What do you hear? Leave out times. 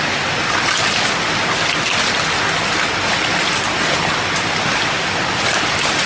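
Steady rushing noise of flowing water.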